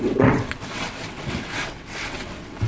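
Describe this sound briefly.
A paper tissue rubbing and wiping over the fins of an aluminium GPU heatsink.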